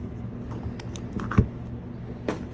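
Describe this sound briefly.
Hard clicks and knocks of a small knife and mold pieces handled on a workbench.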